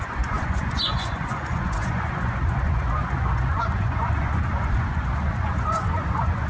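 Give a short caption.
Birds calling.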